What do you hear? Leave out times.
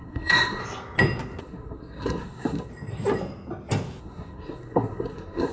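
Light metallic clinks and knocks as a drive belt is worked off a Troy-Bilt Pony lawn tractor's variable speed pulley, whose metal sheaves and movable center section clink as they are shifted by hand.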